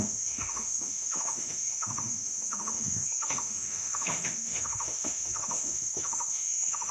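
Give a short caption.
Steady high-pitched insect buzz.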